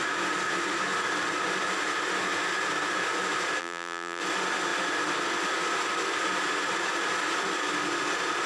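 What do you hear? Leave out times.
A small electric appliance motor running with a steady whirring hiss.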